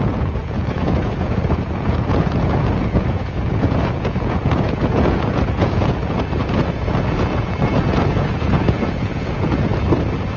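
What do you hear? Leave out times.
Loud, steady wind buffeting the microphone over the running noise of a passenger train at speed, heard from aboard a coach, with irregular rattles and clatter through it.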